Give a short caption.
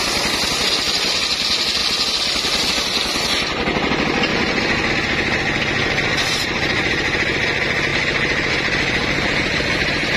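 Homemade circular sawmill running steadily.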